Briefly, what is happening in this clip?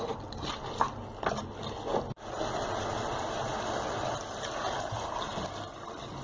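Sheep bones cooking in a metal pot: a wooden spoon scraping and knocking against the pot over sizzling.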